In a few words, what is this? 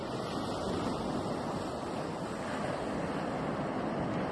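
ocean waves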